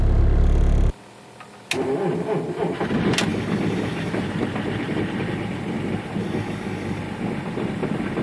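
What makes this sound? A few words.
car engine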